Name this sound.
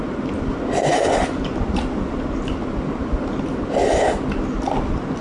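slurping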